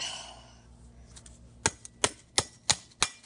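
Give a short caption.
A metal garden trowel striking a smashed iPhone again and again.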